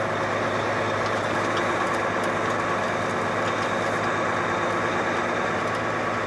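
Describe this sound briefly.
Volvo FH truck's diesel engine running steadily, a low even hum with no revving, while the truck carries its excavator load.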